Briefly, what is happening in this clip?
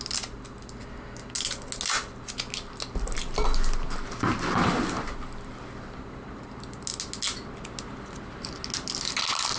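Plastic shrink-wrap seal being torn and peeled off the cap of a Frank's RedHot bottle: irregular crinkling and crackling in short bursts, with a few pauses between.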